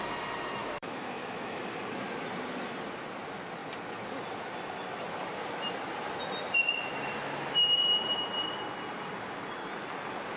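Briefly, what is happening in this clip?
A diesel city transit bus passing close by.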